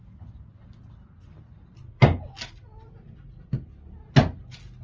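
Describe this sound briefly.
Small hatchet chopping into a wooden stick: about nine sharp knocks at uneven intervals.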